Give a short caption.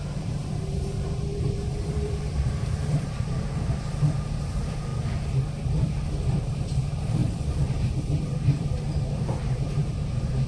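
Nippori-Toneri Liner rubber-tyred automated guideway train running at speed along its elevated concrete guideway, heard from inside the front car: a steady low rumble.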